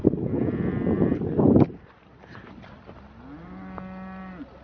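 Wind buffeting the microphone for about two seconds, cut off suddenly, followed by a single drawn-out moo about a second and a half long, steady in pitch.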